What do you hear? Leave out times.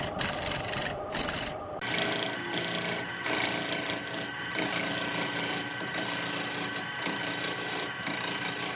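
Wood lathe spinning a large log blank while a turning tool cuts into it, a rough, continuous scraping and tearing of wood broken by many brief gaps as the tool bites and lifts, over the steady whine of the lathe's motor.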